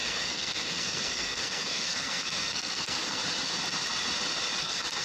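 Amtrak passenger train's bilevel cars rolling past on the rails: a steady rushing noise of wheels on track, with a few faint clicks.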